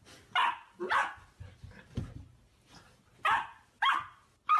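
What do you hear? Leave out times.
A fluffy puppy barking at its own reflection in a mirror: about a dozen short, high barks, several in quick pairs, with a couple of lower yelps that fall in pitch between them.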